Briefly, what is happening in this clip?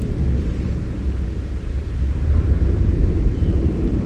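A stock 'windy forest' ambience recording playing back.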